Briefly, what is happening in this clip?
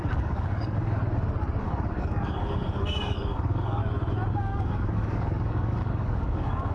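Motorcycle riding slowly through a busy street: a steady low engine and wind rumble on the helmet or bike microphone, with the chatter of people nearby.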